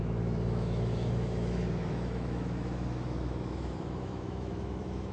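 Steady low motor hum with a light background rumble, easing off a little about three and a half seconds in.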